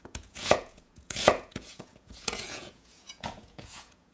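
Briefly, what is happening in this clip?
Dry red onion skin crinkling as it is peeled.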